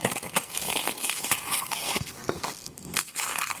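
Mouth chewing a bite of rice wrapped in crisp roasted seaweed (gim), close to the microphone: a dense run of sharp crackles and crunches.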